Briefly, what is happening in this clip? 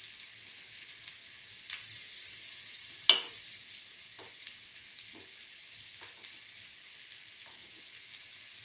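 Oil sizzling steadily around lentil and chickpea-flour fritters shallow-frying in a cavity pan, with fine crackling all through. A few sharp louder clicks stand out.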